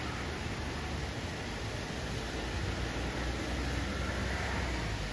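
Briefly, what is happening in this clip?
Steady rush of muddy floodwater pouring down over landslide rubble and boulders, a continuous even noise that does not let up.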